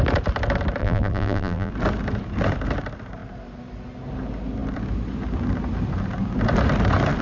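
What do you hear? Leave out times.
Hong Kong double-decker tram running along the street, heard from on board.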